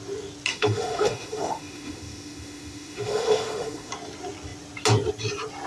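Metal spatula stirring thickening soup in a metal kadai, clicking against the pan about half a second in, twice soon after and once near the end, with a softer swish around the middle. A faint steady hum runs underneath.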